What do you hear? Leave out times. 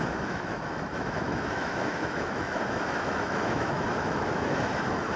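Steady rush of wind over the microphone of a 2003 Yamaha YZF600R Thundercat sportbike riding at motorway speed, with its engine and tyre noise underneath.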